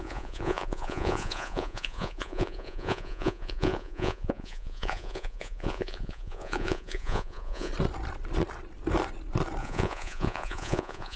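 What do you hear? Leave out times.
Close-miked crunching and chewing of soft shaved ice: a dense, continuous run of crisp crunches.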